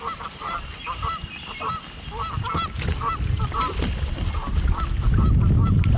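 Geese honking over and over, two or three short calls a second, with a low rumble that swells near the end.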